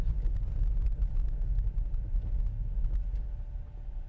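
Low rumble of a Tesla Model 3 rolling slowly over a snow-covered road, heard inside the cabin as the car slows, mostly tyre and road noise. It eases off slightly near the end.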